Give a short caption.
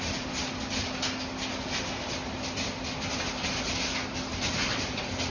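Scrap-metal sorting machinery running: a steady hum and low drone under a dense, rapid clicking of metal pieces.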